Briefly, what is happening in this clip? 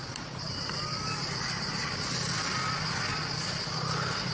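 Forest ambience: a steady, high-pitched insect drone.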